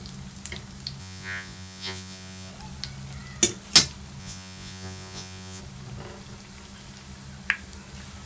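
Binangkal (sesame-coated dough balls) sizzling as they deep-fry in hot oil in a pan, over a steady low hum. A fork knocks and scrapes against the pan: scattered clicks, with two sharp knocks about three and a half seconds in as the loudest sounds and another near the end.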